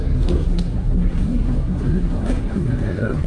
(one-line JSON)
{"date": "2008-03-25 07:48:00", "description": "Brussels, Midi Station, his rotten teeth", "latitude": "50.84", "longitude": "4.33", "altitude": "26", "timezone": "Europe/Brussels"}